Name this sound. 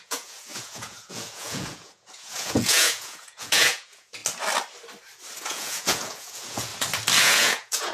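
packing tape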